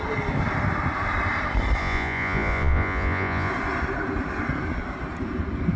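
Steady jet turbine noise from a parked Boeing C-17A Globemaster III, with a faint high whine over it, and wind buffeting the microphone in low gusts.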